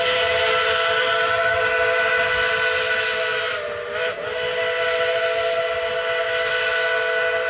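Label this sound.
steam whistle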